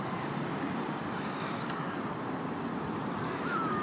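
Sea surf washing against the breakwater rocks as a steady wash, with wind on the microphone. Two faint, short, falling high tones sound near the end.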